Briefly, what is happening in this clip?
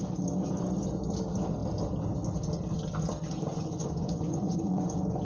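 Cold water running from a kitchen tap in a steady stream onto just-boiled noodles in a stainless steel colander in the sink, rinsing them. A few knocks.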